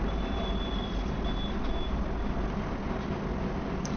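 Steady low background rumble, with a faint thin high tone heard for the first couple of seconds.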